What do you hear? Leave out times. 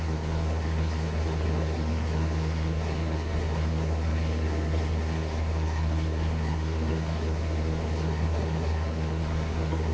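Sawmill machinery running with a steady, unchanging low drone.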